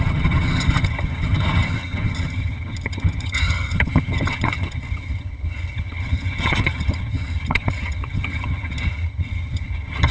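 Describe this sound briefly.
Close, irregular knocks, scuffs and rubbing from someone climbing and scrambling over rooftops, picked up by a body-mounted GoPro's own muffled microphone, over a steady low rumble.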